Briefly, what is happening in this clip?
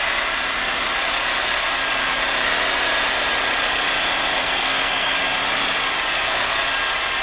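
Electric rotary polisher with a foam pad buffing compound into the clear coat of a painted car bonnet.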